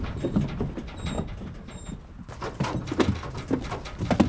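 Sheep bleating and knocking about in a livestock trailer as reluctant ewes are loaded, over the low rumble of a running tractor.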